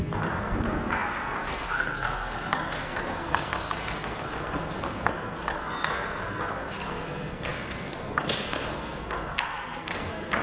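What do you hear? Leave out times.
Table tennis rally: the ball clicking off bats and table in quick, uneven succession, with a few short high squeaks in between.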